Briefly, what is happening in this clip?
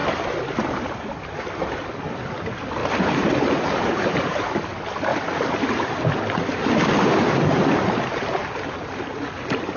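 Ocean surf breaking on a sandy beach.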